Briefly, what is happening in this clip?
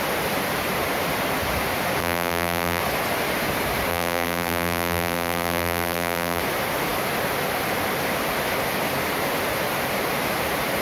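Heavy rain falling on a corrugated metal roof and pouring off its edge: a steady, dense hiss.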